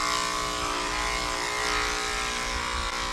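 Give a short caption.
Corded electric dog clipper with a number 5 blade running with a steady buzz as it shaves down a long, curly coat.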